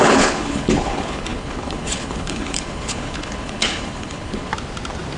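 A soft thump and a second of clothing rustle as someone steps up close, then faint crackles and small clicks of tape and paper as a taped-up photograph is peeled off a wall.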